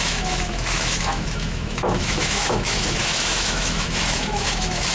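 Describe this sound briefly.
Plastic shopping bag crinkling and rustling in irregular bursts as gloved hands wrap it around a glued scarf joint in a wooden kayak stringer.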